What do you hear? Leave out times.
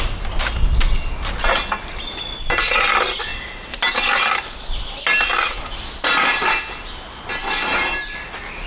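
A run of clinks, knocks and clatters from cookware and utensils being handled, with a wood fire crackling.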